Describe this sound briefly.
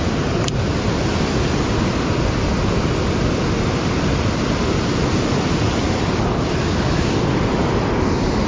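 Steady rush of white water pouring over a river weir and through the rapids below it.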